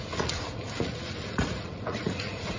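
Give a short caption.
Footsteps of new Nike Air Jordan 1 Mid sneakers on a tiled floor.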